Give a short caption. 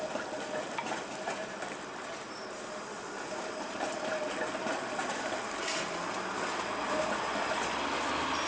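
Toronto Flexity Outlook low-floor streetcar running past on wet street rails in the rain, mixed with the hiss of wet traffic.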